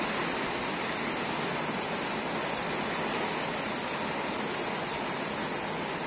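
Heavy rain falling steadily on garden foliage and wet ground, an even hiss with no letup.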